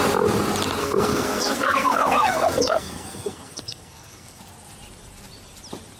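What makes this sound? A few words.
cheetah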